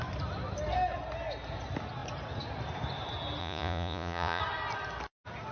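Indoor volleyball game sound in a large hall: players' shouts and background chatter over a steady low rumble, with a few sharp ball hits. The audio drops out completely for a moment just after the start and again just before the end.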